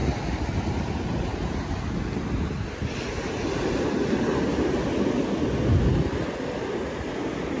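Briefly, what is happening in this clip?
Small sea waves breaking and washing up over rocks and sand at the shoreline, a steady rush of surf, with wind buffeting the microphone.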